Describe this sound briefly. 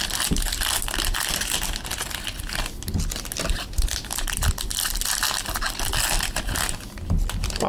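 Plastic wrapper of a trading-card pack being torn open and crinkled by hand, an irregular crackling rustle throughout, with the cards inside handled.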